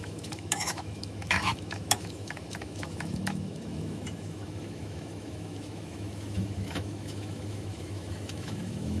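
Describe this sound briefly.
Chicken gizzards sizzling in a non-stick pan as they are stirred with a spatula.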